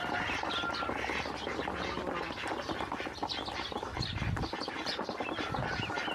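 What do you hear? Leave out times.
Ducklings feeding from a plastic tub, their bills pecking and clicking rapidly and without let-up against the plastic bottom, with a few soft peeps.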